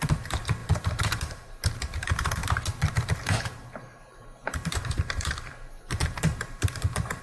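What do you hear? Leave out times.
Typing on a computer keyboard in bursts of rapid key clicks, with a few louder single clicks scattered through.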